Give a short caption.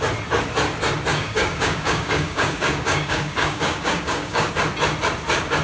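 Steam locomotive pulling a passenger train, its exhaust chuffing in a steady, even beat with steam hissing under it.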